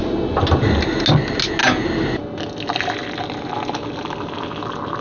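A few light metal clanks from a camping kettle about a second in, then water poured from the kettle into a cup, a steady pour with a faint held tone.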